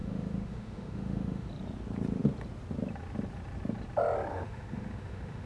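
Cat purring, a faint low rumble that swells and fades about once a second, with a few small clicks and a brief scratchy sound about three and a half seconds in.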